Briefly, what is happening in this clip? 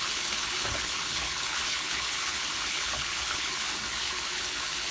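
Broccoli stir-frying in a frying pan, a steady sizzle as it is turned with chopsticks.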